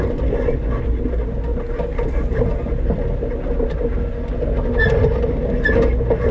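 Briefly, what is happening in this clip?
Off-road vehicle driving a rocky dirt trail: a steady engine drone with tyres over gravel and scattered knocks and rattles.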